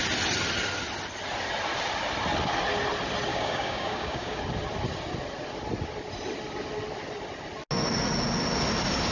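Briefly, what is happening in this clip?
Shinkansen high-speed trains (white with a blue stripe) passing at speed, in separate clips joined by sudden cuts.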